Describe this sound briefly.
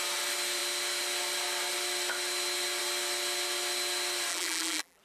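Router spinning a bearing-guided pattern bit in a router table.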